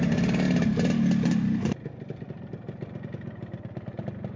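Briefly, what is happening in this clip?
Motorcycle engine running.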